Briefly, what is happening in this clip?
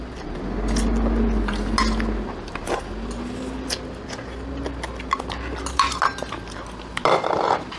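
Cutlery clinking and tapping against plates and bowls at a meal table: scattered light clinks throughout.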